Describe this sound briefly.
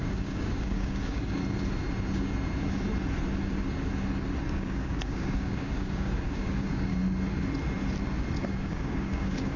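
Steady engine and cabin noise inside a McDonnell Douglas MD-80 taxiing onto the runway, its rear-mounted Pratt & Whitney JT8D turbofans at taxi power, with a deep rumble under a faint steady whine.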